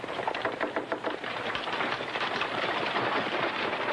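Many hurried footsteps clattering on wooden porch steps and boards as a crowd rushes in, mixed with the hoofbeats and rolling wheels of a horse-drawn wagon.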